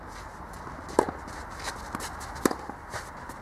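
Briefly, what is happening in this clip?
Tennis ball struck by rackets in a steady baseline rally on a clay court.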